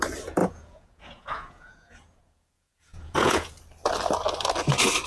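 Knocks and clatter of store goods, a Pine-Sol bottle among them, being picked up and handled. There are a few light knocks in the first second and a half, a louder clatter about three and a half seconds in, then a second or so of rustling and clatter, with abrupt cuts to silence in between.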